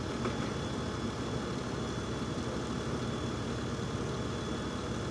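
An engine running steadily at a constant speed, with a faint steady high whine over it.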